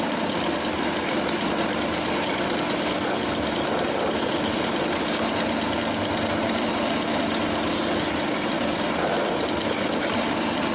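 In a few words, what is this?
drill press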